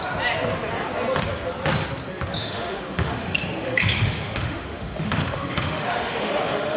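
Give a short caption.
Basketball game sounds in a large gym: a basketball bouncing on the hardwood court in repeated knocks, with players and spectators calling out and shouting, and the hall echoing.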